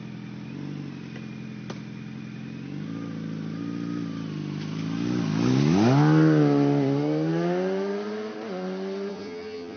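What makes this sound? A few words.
motorcycle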